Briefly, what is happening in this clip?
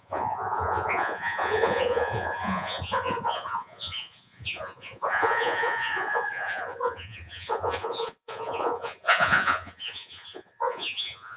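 Domestic chickens clucking, with roosters crowing several long calls one after another.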